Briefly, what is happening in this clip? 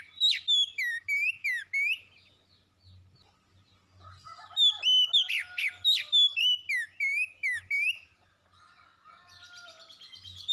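Oriental magpie-robin singing.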